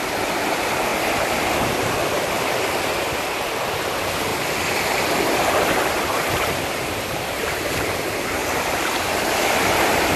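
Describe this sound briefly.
Sea surf.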